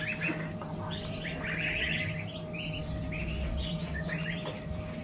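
A flock of ducklings and goslings peeping, many short high calls overlapping without a break.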